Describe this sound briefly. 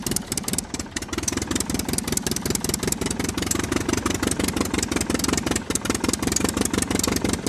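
Propeller aircraft's piston engine running with a rapid, even firing beat.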